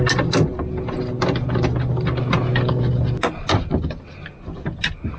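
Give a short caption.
Hand socket ratchet clicking as the seatbelt anchor bolts are run in and tightened down, with scattered knocks of the tool on the metal.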